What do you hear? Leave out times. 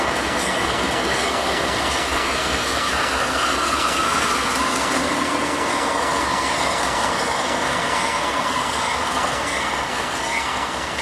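Ferromex diesel-electric locomotives running.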